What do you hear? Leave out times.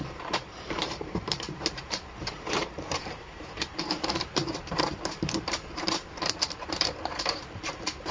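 Laser-cut wooden jigsaw puzzle pieces clattering and clicking against each other and the table as they are handled and spread out. The clicks come thick and fast.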